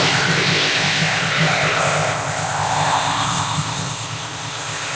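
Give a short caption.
Large multirotor drone, a Freefly Alta, flying with its propellers humming steadily and the pitch wavering as the motors adjust.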